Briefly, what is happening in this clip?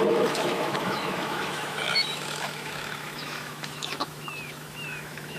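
Birds chirping: short high calls.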